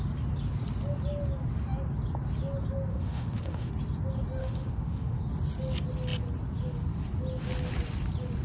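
A kitchen knife sawing through a pumpkin's stem, with a few faint clicks, over a steady low rumble. A bird calls faintly in the background, a run of short, evenly spaced notes about two a second.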